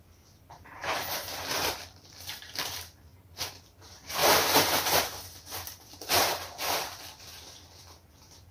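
Clear cellophane wrapping crinkling and rustling in irregular bursts as it is handled, loudest a little past the middle.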